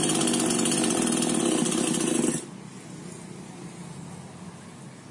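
Small two-stroke chainsaw engine running at high revs on a test run after a rebuild with a new piston, rings and carburetor, then cutting out abruptly a little under two and a half seconds in.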